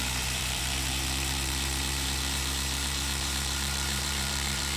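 Milwaukee M12 Fuel brushless impact driver hammering a long screw into a wooden stump. It gives a loud, steady buzz of rapid impacts that cuts off suddenly near the end as the screw is driven home.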